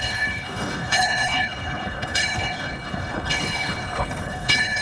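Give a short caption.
Steam locomotive No. 126 blowing its whistle in the grade-crossing pattern, two long blasts, a short one and a long one, with steam hissing around the blasts. A bell rings steadily with regular strokes throughout as the engine rolls through the crossing.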